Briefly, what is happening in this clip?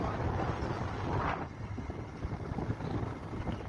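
Wind buffeting the microphone of a moving vehicle, with road noise underneath.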